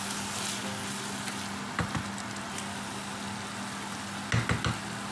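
Chicken and spices frying in a pot on an induction hob: a steady hum with a hiss over it. Sharp knocks come twice about one and a half seconds in and three times near the end.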